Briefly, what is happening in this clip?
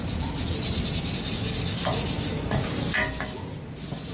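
Hand sanding on metal during prep for powder coating: rough, irregular rubbing strokes with a few sharper scrapes.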